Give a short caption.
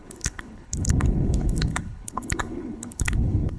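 Wet mouth sounds made right at a microphone: many quick clicks and smacks of the lips and tongue.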